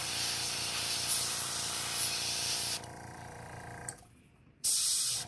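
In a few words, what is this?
airbrush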